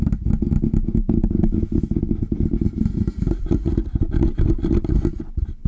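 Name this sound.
microphone foam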